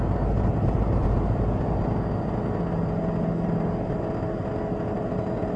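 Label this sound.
vehicle engine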